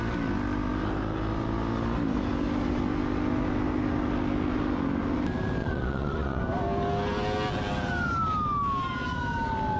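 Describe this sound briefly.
A siren wailing.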